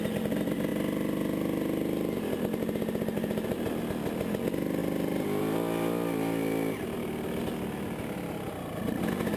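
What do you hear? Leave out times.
Dirt bike engine running under throttle.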